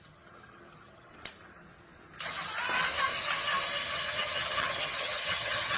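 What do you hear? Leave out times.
24-volt electric bike motor switched on.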